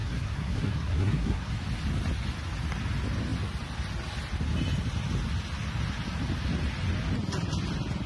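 Wind buffeting the microphone: a gusty low rumble with a steady hiss over it.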